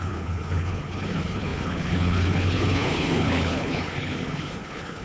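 A passing road vehicle, faint: a low engine hum with a rushing noise that swells to a peak about halfway through and fades away.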